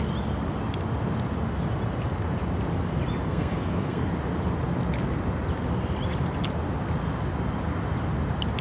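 Insects in the hillside forest shrilling steadily in two unbroken high-pitched tones, over a low steady rumble, with a few faint short chirps.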